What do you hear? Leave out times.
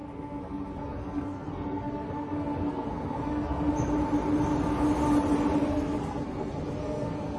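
Electric locomotive hauling a freight train of car-carrier wagons through a station.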